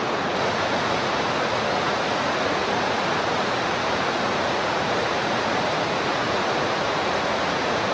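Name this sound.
ambient noise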